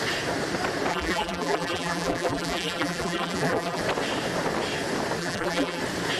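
Train hauled by a TKt48 steam tank locomotive running at speed, heard from alongside the engine: a dense rushing noise of wind on the microphone and rolling wheels, with a faint regular beat about twice a second.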